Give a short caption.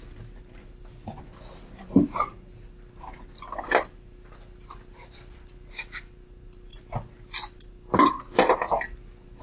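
Paper rustling and handling with scattered small knocks and clicks, over a faint steady hum.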